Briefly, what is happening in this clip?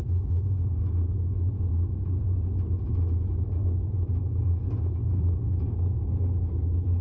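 Steady low rumble of a road vehicle driving along a paved street: engine, tyre and wind noise.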